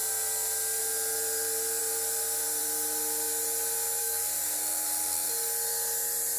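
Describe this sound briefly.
AC electric motor running on a variable-frequency drive (inverter), giving a steady high-pitched electric whine and hum over a hiss.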